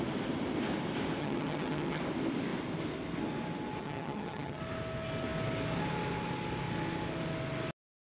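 A passenger train rolling along the track with a steady rumble and clatter of wheels. From about halfway, thin high steady tones join in, switching between a few pitches, and the sound cuts off suddenly near the end.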